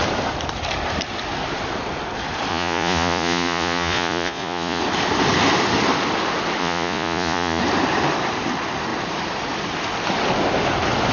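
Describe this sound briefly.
Small surf waves breaking and washing up onto a sandy beach.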